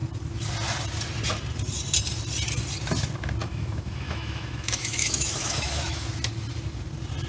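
Engine-oil dipstick being drawn out of its metal tube, handled and slid back in: a few soft scrapes and rustles over a steady low hum.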